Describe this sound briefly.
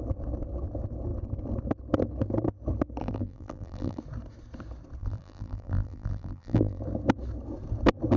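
Mountain bike rolling over rough grass and dirt with the camera on board.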